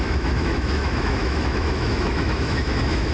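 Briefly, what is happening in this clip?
R68A New York City subway train running through an elevated station on the express track without stopping. Its wheels on the rails give a loud, steady rumble, with a thin high whine above it throughout.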